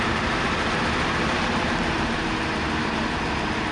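Diesel engine of a T-150 wheeled tractor-loader running steadily as it drives off with a bucket of asphalt, fading slightly as it pulls away, with street traffic around it.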